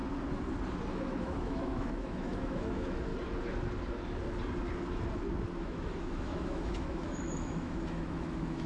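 Steady wind and road rumble on the camera of a moving electric scooter riding with a group of cyclists.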